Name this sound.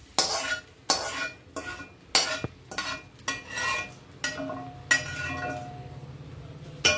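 spatula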